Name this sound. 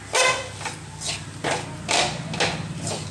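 spatula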